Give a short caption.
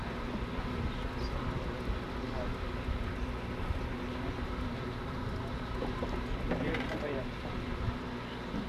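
Indistinct chatter of people talking over a steady low hum, with a few small clicks.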